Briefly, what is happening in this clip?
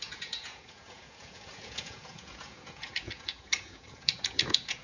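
Clockwork motor of a prewar Lionel Donald Duck handcar running as it circles O gauge tinplate track: a steady faint mechanical whirr.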